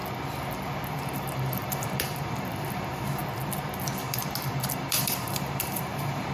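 Hands squishing and patting raw ground meat while shaping a hamburg steak patty, with a few sharp clicks and a steady low hum underneath.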